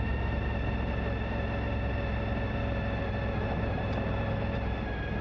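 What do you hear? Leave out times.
Suzuki V-Strom 1000's V-twin engine running while the motorcycle is ridden.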